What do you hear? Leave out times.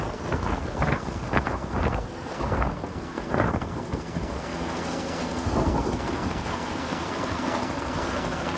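A light helicopter with a two-bladed main rotor taking off and flying away. Its rotor thuds unevenly as it lifts off.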